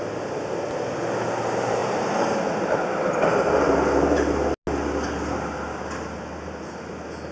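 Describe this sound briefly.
Sewer inspection camera and its push cable being pulled back through the pipe.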